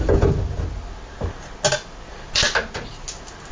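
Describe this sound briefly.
Tin snips and a thin sheet-metal plate being handled against a truck door's inner panel: a handful of sharp, irregularly spaced clicks and knocks.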